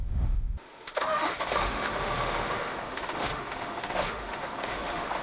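The diesel engine of a 1981 Mitsubishi Fuso K-MK116H bus being started with the key: heavy low cranking and catching, a brief dip about half a second in, then the engine running loudly and steadily.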